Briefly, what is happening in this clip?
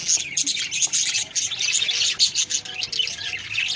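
A flock of budgerigars chattering: many quick, overlapping chirps.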